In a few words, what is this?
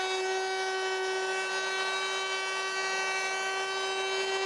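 router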